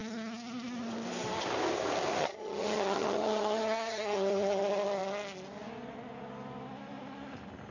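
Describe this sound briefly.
WRC Rally1 cars, a Ford Puma and a Hyundai i20 N, flat out on a gravel stage. Their turbocharged four-cylinder engines rev hard, the pitch climbing and falling again and again with gear changes and lifts through the corners, over a hiss of tyres and gravel.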